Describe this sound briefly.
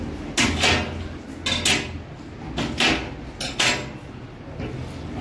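Edge of a green-tinted glass pane being nibbled off with pliers to trim it to size.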